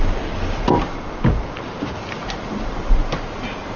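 Split firewood being stacked: pieces of wood knocking against each other and the woodpile, with one sharp clack about a second in, a duller knock just after, and several lighter clicks.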